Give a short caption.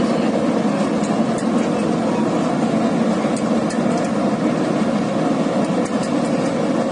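Standard TSC-513 tractor-mounted combine harvester running steadily as it harvests ripe rice: the tractor engine and the harvester's cutting and threshing machinery make one loud, even drone.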